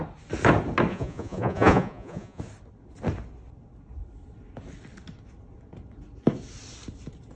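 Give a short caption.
A leather handbag being handled, with the clicks and knocks of its metal clip hardware snapping onto the handle ring.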